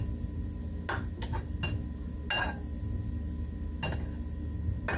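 A plastic spoon knocks and scrapes against a ceramic dish as carrots are stirred, giving a handful of light clicks, the loudest about two and a half seconds in, over a low steady hum.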